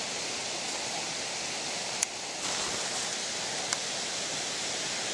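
Steady rushing noise with two brief clicks, the first about two seconds in and the second about three and a half seconds in.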